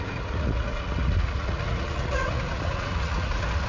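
School bus engine running with a steady low rumble.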